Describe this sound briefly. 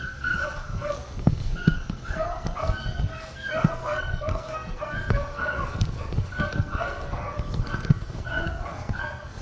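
A pack of beagles baying in the brush while running a rabbit: many short, overlapping cries at several pitches, kept up without a break.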